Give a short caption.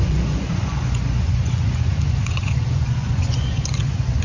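Macaque sucking and licking its fingers: a few soft, scattered wet clicks and smacks over a steady low rumble.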